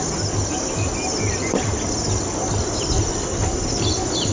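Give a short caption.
Steady high-pitched chorus of insects trilling in the surrounding grass and trees.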